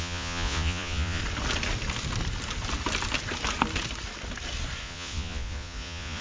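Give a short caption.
Wind buffeting the microphone of a GoPro action camera riding on a mountain bike descent, over the steady rumble of tyres on a rough, stony trail. Frequent quick clicks and rattles from the bike, chain and camera mount jolting over the rocks.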